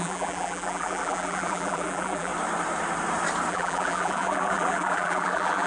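Steady roadside traffic noise that grows louder toward the end as a vehicle approaches along the road.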